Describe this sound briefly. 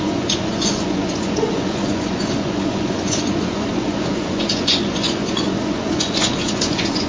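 Microphone scissor boom arm being handled and unfolded: scattered clicks and light metallic rattles from its joints.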